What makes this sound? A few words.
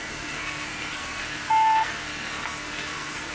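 beep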